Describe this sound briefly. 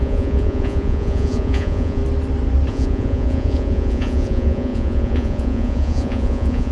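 Ship-to-shore container crane machinery running as a load is lowered.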